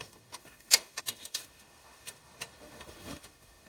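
Plastic grille squeeze clips being pinched with pliers and snapping loose: a series of sharp clicks and snaps, the loudest about a second in, with some rustling of plastic trim between them.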